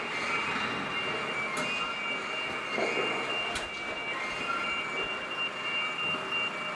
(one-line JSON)
{"title": "Staré Mesto, Slovenská republika - garbage men", "date": "2013-08-12 08:00:00", "description": "typical sound (noise) from 01:10 min", "latitude": "48.16", "longitude": "17.11", "altitude": "156", "timezone": "Europe/Bratislava"}